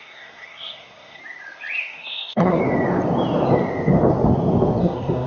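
A chaffinch gives short, scattered chirps. About two and a half seconds in, a rumble of thunder cuts in abruptly and goes on, much louder than the bird, swelling briefly a little past the middle, while a few faint chirps carry on over it.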